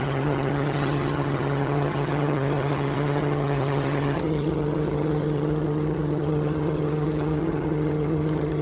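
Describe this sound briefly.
A small motorboat's engine running steadily under way.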